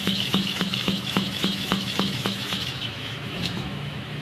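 Metal spoon stirring thick paniyaram batter in a stainless steel bowl while jaggery syrup is mixed in, knocking against the bowl's side about three to four times a second. The knocks thin out about two and a half seconds in.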